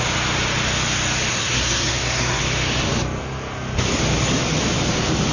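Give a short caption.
Pressure washer spray hissing hard against the tow truck's steel underlift.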